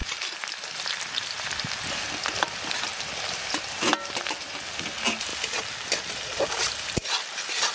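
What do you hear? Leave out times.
Chopped garlic, ginger and onion sizzling and crackling in hot vegetable oil in a metal pan.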